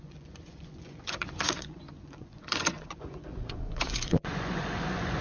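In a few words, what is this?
car keys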